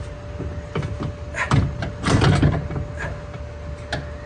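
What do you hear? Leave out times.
Steel tilt-seat frame being worked into a UTV's seat base by hand: scattered metal clanks, knocks and scrapes.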